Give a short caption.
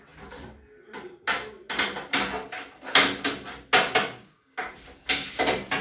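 Oven door being handled and cleaned.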